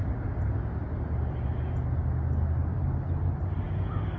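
Steady low outdoor rumble over open lake ice, with a sharp click just after the start and faint crow caws near the end.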